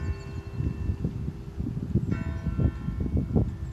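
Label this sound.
church bell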